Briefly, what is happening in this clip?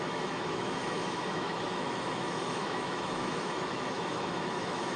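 Propane brazing torch burning with a steady rushing hiss, its flame heating aluminium sheet up to the temperature at which the low-temperature aluminium brazing wire will flow.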